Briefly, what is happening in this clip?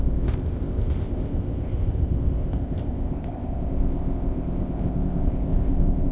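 Steady low road and engine rumble heard from inside a moving car's cabin as it drives along.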